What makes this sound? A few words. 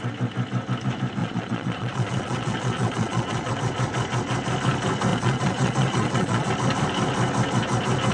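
milling machine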